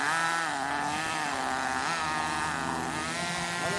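Small two-stroke nitro engine of a radio-controlled monster truck running, its pitch rising and falling as the throttle is worked.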